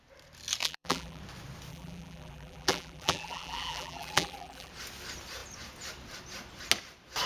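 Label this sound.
wood, handsaw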